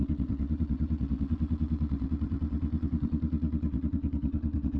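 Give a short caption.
Honda Rebel 500 parallel-twin engine through a TBR Comp S slip-on silencer, revs falling as the bike slows.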